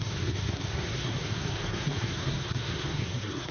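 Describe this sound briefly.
A steady low engine-like hum, the loudest sound, under the hiss of water spraying from a low-pressure T900 root-zone sprinkler.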